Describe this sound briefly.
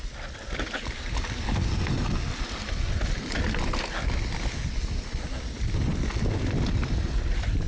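Mountain bike descending a rough dirt trail.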